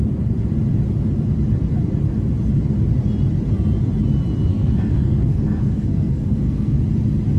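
Steady low rumble inside an airliner's cabin on approach to landing, engine and airflow noise heard from a window seat over the wing with the flaps extended.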